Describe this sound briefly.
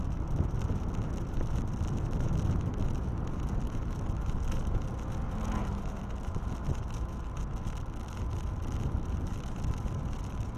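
A vehicle driving along a road: a continuous low rumble of engine and road noise.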